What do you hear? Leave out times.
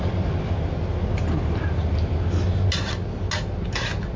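Someone eating ramen noodles with chopsticks from a metal pot.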